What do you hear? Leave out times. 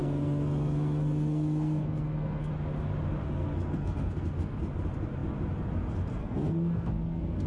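Straight-piped BMW M52B25 straight-six of an E36 323i, heard from inside the caged cabin on the move.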